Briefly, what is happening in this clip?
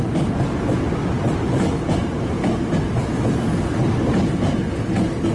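Hankyu electric commuter trains departing together.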